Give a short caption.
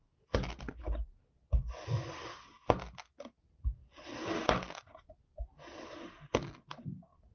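Kinetic sand being sliced with a flat cutter, one slab after another.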